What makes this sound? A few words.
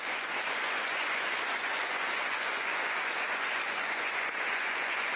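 audience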